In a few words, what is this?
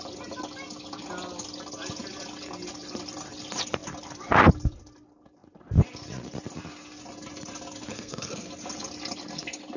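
tank water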